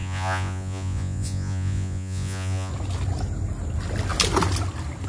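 Steady low rumble with light splashing of water as men wade through a river, and a brief call from a voice about four and a half seconds in.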